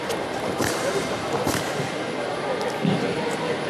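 Karate kata techniques on a tatami mat: three sharp hits about a second apart, crisp snaps of the karate gi and then a duller thud of a bare foot stamping, over a low hall murmur.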